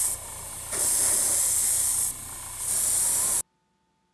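Airbrush spraying paint in three long bursts of hiss, easing to a softer hiss twice in between. It stops abruptly about three and a half seconds in.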